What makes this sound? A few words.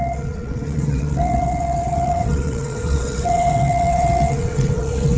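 crossing alarm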